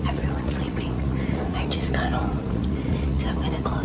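A woman speaking in a low, breathy, whispery voice, hoarse from illness, over a steady low hum.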